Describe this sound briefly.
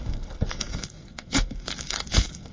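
Hands kneading, pressing and stretching sticky glitter slime, giving an irregular string of sharp crackles and pops.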